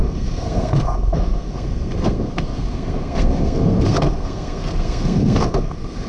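Wind buffeting the microphone over rushing water as a racing catamaran sails fast through chop, with sharp splashes and slaps of spray from the hulls striking waves every second or so.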